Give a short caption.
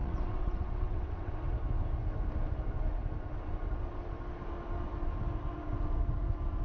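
Electric fat-tire folding bike riding along: a steady hum from the motor and tyres under heavy wind rumble on the microphone.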